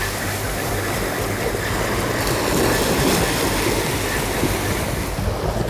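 Small surf waves washing up and draining back on a sandy beach, with wind buffeting the microphone; the wash swells a little about halfway through.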